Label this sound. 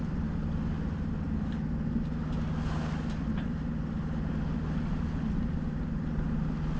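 boat engine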